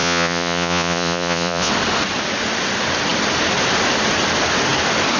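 Steady rush of a mountain stream cascading over rocks, with faint voices in the background about half a second and a second in.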